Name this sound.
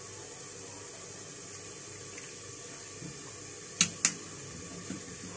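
room noise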